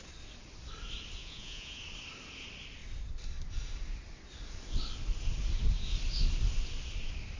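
Wind gusting, with a low rumble that swells and is loudest from about four and a half seconds in, over a steady high hiss, with a few faint bird chirps.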